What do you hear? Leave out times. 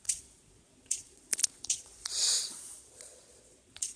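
Light taps of a fingertip on a smartphone's touchscreen number keyboard: about a dozen short, sharp clicks at irregular spacing, some in quick clusters.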